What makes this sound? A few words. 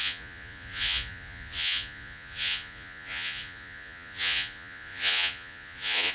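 sponge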